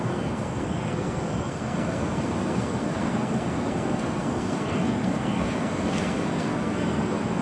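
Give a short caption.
Steady outdoor background noise, a low even rumble with no clear tone, with a couple of faint sharp clicks.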